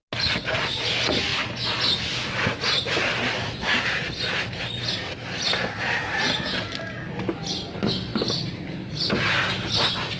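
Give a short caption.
Microfiber cloth wiping and rubbing over plastic engine covers and a ribbed rubber intake hose, in short rustling strokes, with scattered sharp clicks and knocks of hand and cloth against the plastic.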